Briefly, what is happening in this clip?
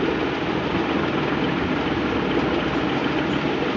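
Steady, even rushing noise with no rise or fall, like the running hum and hiss of a household appliance or falling water.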